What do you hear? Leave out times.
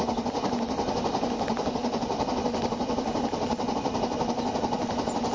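A steady, unbroken mechanical hum holding one low pitch and its octave, with no rises, falls or breaks.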